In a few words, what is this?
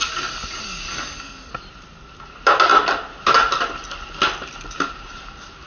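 boarding ramp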